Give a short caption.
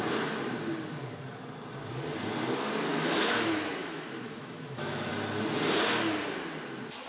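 2005 Mercedes E320 CDI turbo diesel inline-six heard at the tailpipe, free-revved in a few short blips. The first part is with the stock downpipe and catalytic converter.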